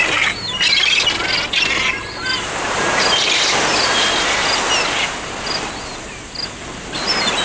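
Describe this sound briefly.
Birds chirping and twittering over a steady wash of water like surf, which swells and drops away several times.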